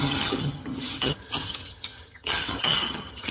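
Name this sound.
utility knife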